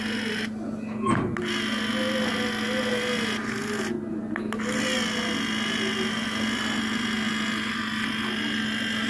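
Steady electric hum from a plugged-in 3D printing pen as it runs, with a few faint clicks.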